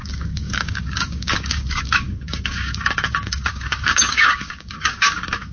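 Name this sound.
knife on metal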